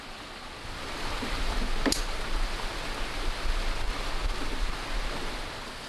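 Wind gusting on the microphone: a loud rushing rumble that swells about a second in and eases near the end, with a single sharp knock about two seconds in.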